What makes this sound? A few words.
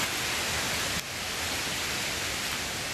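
rain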